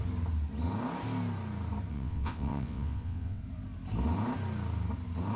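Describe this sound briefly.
Subaru turbocharged EJ25 flat-four engine running and being revved repeatedly, its pitch rising and falling with each blip of the throttle.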